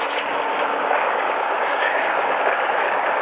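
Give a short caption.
Steady wash of sea water lapping against the hull of a drifting fishing boat, with a few brief louder slaps.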